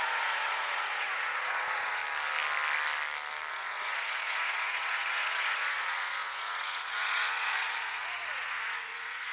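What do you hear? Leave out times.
Solo 210 single-cylinder two-stroke paramotor engine running under throttle for a take-off, its pitch rising and falling.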